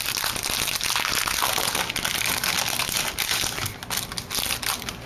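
Clear plastic packet of Stampin' Up! Dimensionals crinkling as it is handled in the hands. The dense crackly rustle thins out and gets quieter about four seconds in.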